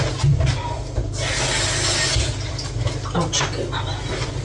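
Kitchen tap running for about two seconds while a peeled potato is rinsed under it, with a few light knocks before and after.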